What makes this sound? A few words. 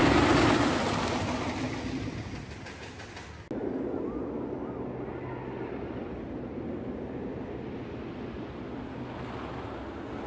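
roller coaster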